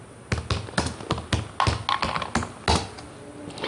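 Typing on a computer keyboard: a quick, uneven run of about fifteen faint key clicks, starting about half a second in and stopping near the three-second mark.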